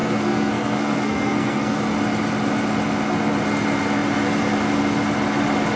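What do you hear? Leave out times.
Bucket truck's engine running steadily.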